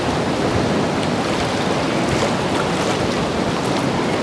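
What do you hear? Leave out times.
Sea surf washing onto a sandy beach, a steady rushing noise, with wind on the microphone.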